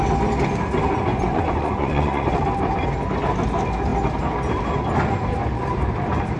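Hiroshima Electric Railway (Hiroden) car 101, a vintage streetcar, running along street track, with the noise of its wheels on the rails and a steady whine.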